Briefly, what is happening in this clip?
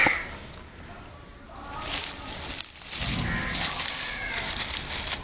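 Newborn puppies whimpering and squealing.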